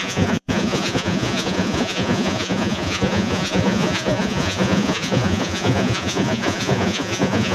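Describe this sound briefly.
Old diesel engine running steadily with an even rhythmic beat, turning flat drive belts over their pulleys.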